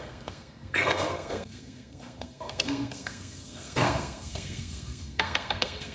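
A spatula scraping and knocking cream cheese out of a plastic cup into a plastic blender jar, in a few short scraping bursts, about half a second in, around three and a half seconds in and near the end.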